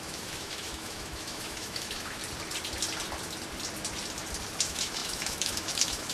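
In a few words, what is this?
rain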